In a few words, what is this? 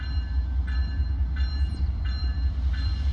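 locomotive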